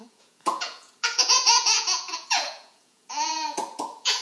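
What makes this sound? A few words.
baby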